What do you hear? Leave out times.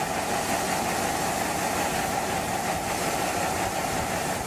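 Grain-handling machinery (grain cart and auger with a tractor) running with a loud, steady rushing noise.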